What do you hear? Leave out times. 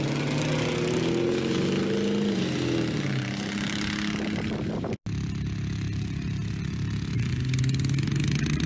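A riding lawn mower's engine and a 7.3 Powerstroke diesel pickup's engine accelerating hard from a standing start, the engine note climbing steadily in pitch.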